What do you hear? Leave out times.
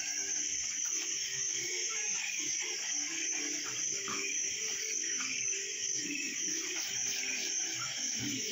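Steady high-pitched chirring of crickets.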